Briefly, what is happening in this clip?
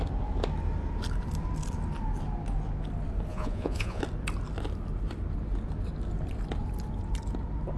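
Close-up mouth sounds of a person biting and chewing coconut-braised pork ribs and rice, with frequent sharp clicks and smacks. Faint rising-and-falling whines come and go behind it.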